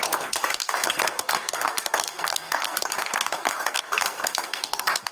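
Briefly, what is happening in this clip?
A small group of people applauding.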